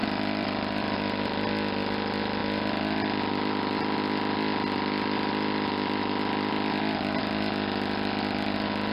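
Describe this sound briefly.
Saito 50 single-cylinder four-stroke glow engine turning a propeller on a test stand.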